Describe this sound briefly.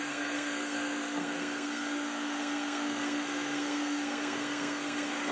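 Meat-processing machinery running steadily: a loud, unchanging motor hum over a rushing noise.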